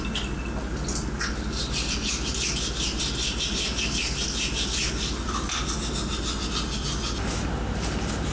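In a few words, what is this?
toothbrush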